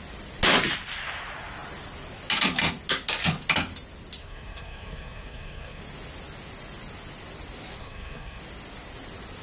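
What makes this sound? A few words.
rifle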